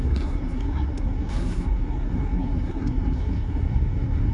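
Steady low rumble of the Jeep's idling engine, heard inside the cabin.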